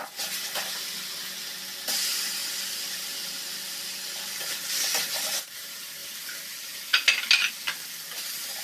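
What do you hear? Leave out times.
Food sizzling as it fries in a steel wok, with a spatula scraping and clinking against the pan as it is stirred.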